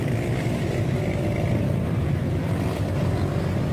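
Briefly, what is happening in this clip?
Several dirt bike engines running and revving, their revs rising and falling, as the bikes are ridden and pushed through deep mud with the rear wheels spinning for grip.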